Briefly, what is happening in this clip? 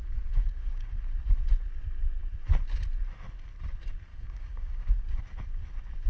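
Steady, heavy rumble of wind buffeting the microphone.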